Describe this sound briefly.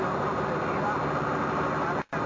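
Vehicle engine running steadily under a voice talking indistinctly.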